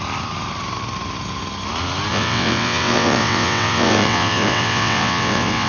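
Small gas engine of a handheld lawn edging tool, coming in about two seconds in and then running at a steady speed.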